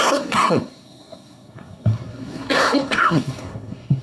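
A man coughing hard after inhaling cannabis smoke: a burst of rough coughs at the start, then another short coughing fit nearly three seconds in.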